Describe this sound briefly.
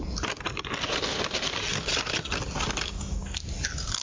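Loud, crunchy chewing and biting of a snack: a dense, rapid run of crackling crunches.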